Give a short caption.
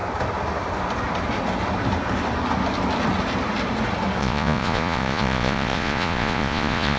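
Hornby OO gauge model HST train running along the layout track, its wheels rolling on the rails with a faint clickety-clack over the joints and a motor whirr.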